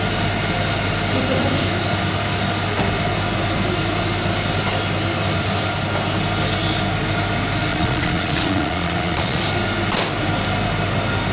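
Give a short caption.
Steady fan hum of a running commercial convection oven. A few light clicks and knocks of the knife and dough on the stainless-steel table.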